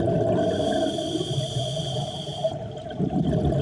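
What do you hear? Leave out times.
Scuba regulator breathing underwater: rumbling bursts of exhaled bubbles that swell and fade in a slow rhythm, several breaths in all.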